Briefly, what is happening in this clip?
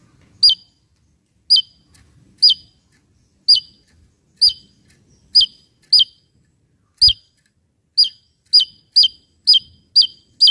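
A Javan tesia calling.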